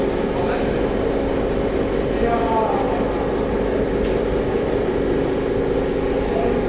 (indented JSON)
{
  "title": "[IIIV+tdr] - Vukov Spomenik, stanica: peron",
  "date": "2011-10-29 17:46:00",
  "latitude": "44.80",
  "longitude": "20.48",
  "altitude": "129",
  "timezone": "Europe/Belgrade"
}